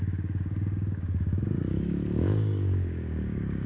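Small pit bike engine idling with a fast, even firing beat, blipped once about two and a half seconds in so that it rises in pitch and drops back.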